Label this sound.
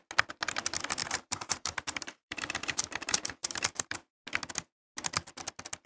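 typing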